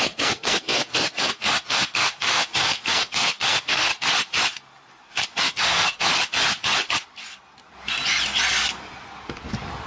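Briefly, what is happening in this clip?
Bearing being drawn off an alternator rotor shaft with a two-jaw hand puller.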